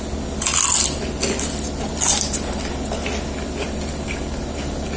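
Biting into a crisp fried potato slice: a loud crunch just under a second in, a few softer chewing crunches, then a second crunch a little past two seconds.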